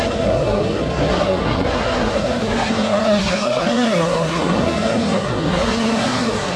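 Geprc Mark 5 FPV quadcopter's motors buzzing loudly, heard from the onboard camera. The pitch rises and falls continually with the throttle as the quad flies low and comes in to land.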